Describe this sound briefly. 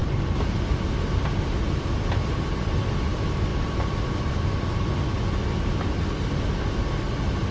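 Steady low rumbling background noise with a thin, steady high tone running through it; no distinct knocks or other separate sounds stand out.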